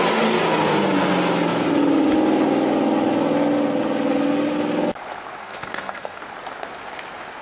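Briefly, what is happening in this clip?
Land Rover Discovery driving through deep water, with water rushing and splashing around the vehicle.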